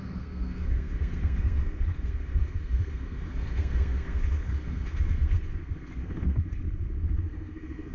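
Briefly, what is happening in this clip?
Dirt bike engine running at low speed over a rough trail, with rattling from the bike.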